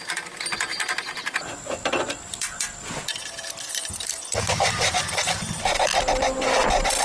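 Screwdriver backing small screws out of a network video recorder's sheet-metal case: a run of small clicks, scrapes and rubbing. From about halfway through there are busier knocks and rubbing as the metal housing is handled.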